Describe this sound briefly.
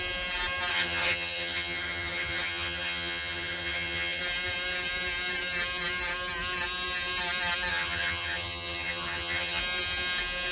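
Budget handheld electric nail drill running steadily with a thin motor whine while its needle-shaped bit works along the edge of a fingernail.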